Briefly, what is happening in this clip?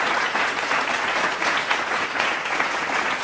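Audience applause.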